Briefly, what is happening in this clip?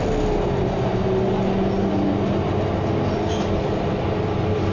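Scania K230UB double-decker bus underway, heard from the upper deck: its rear-mounted five-cylinder diesel engine and driveline run steadily.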